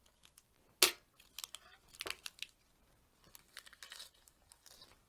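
Crisp lettuce leaf crinkling and snapping as it is folded around a forkful of beef and pineapple, with a few sharp clicks, the loudest about half a second in; near the end, a crunchy bite into the lettuce wrap.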